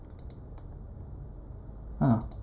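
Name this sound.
computer keyboard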